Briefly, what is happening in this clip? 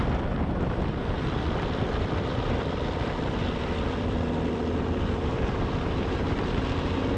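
Semi truck's diesel engine and road noise while driving, a loud steady drone.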